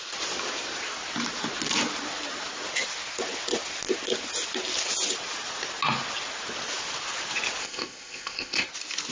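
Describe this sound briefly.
Irregular small clicks and taps of plastic and metal parts being handled and fitted as an electric drill's housing is put back together.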